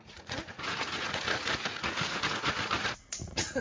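Plastic zip-top bag rustling and rattling for about three seconds as hairtail pieces are coated in frying mix inside it. A few sharp clicks follow near the end.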